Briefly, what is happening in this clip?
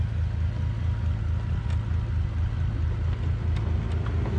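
The 2009 Bentley Continental GTC's twin-turbo 6.0-litre W12 idling steadily with a low pulsing rumble.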